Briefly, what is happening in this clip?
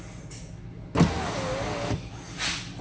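2005 Nissan Armada's electric sunroof motor whining in two short runs.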